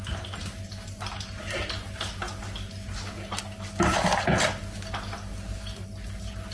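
Tongs setting a battered fried chicken tender down onto fries in a cardboard tray: a short clatter and rustle about three and a half seconds in. A steady low hum and faint small ticks run underneath.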